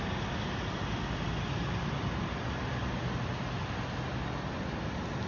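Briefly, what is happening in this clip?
Steady rumble of road traffic and running vehicle engines, with a low engine hum.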